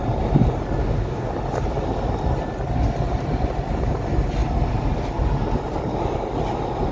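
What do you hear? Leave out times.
Steady rushing of a car's climate-control blower fan running inside the cabin.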